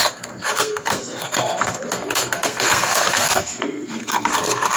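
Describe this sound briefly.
Packaging of a nail polish gift set being handled.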